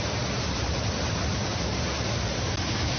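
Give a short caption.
A large waterfall in full flow: a loud, steady rush of falling water.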